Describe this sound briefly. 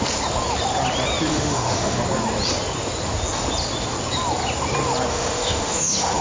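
Woodland animal chorus: many short overlapping calls, repeated arched notes and quick falling whistles, over a steady high insect buzz, with a few sharp ticks.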